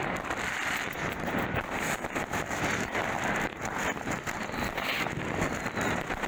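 Many fireworks going off at once close by: a dense, unbroken stream of firecracker bangs and crackling mixed with rockets bursting.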